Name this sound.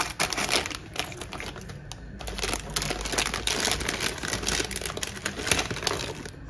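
plastic packet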